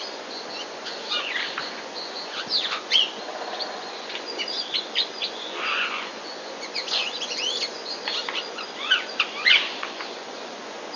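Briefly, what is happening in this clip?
Birds chirping and calling: clusters of short, high chirps and whistles, with quieter gaps between.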